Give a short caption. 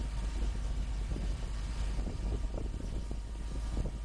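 The 6.1-litre gasoline V8 of a 1983 Ford F600 bucket truck running while the aerial boom is worked hydraulically.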